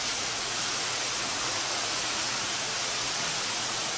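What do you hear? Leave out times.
Steady, loud rushing noise with a low hum underneath, unchanging throughout.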